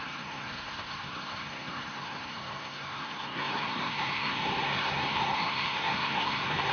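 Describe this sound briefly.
Sawmill saw running and ripping lengthwise through bengkirai hardwood timber: a steady high whine and hiss.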